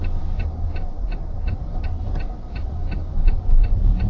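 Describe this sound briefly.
Steady low road and engine rumble inside a car's cabin.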